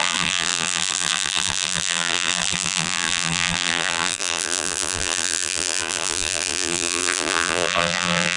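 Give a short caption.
Bristle brush scrubbing degreaser over a diesel engine's cylinder head, fuel rail and injector pipes.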